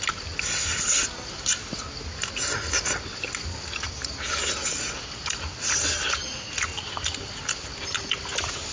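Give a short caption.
Close-up chewing of fried eel, with many sharp mouth clicks and repeated bursts of crunching.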